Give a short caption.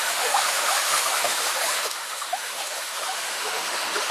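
Shallow creek running over stones and around fallen birch logs.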